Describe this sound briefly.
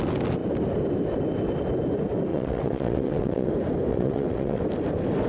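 A 2007 Triumph Sprint ST 1050 motorcycle riding at a steady cruising speed: loud, even wind rush over the microphone mixed with engine and tyre noise.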